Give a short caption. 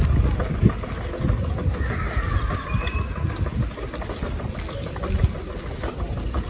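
Wind rumbling on the microphone with road noise from a moving bike ride, with irregular knocks and rattles.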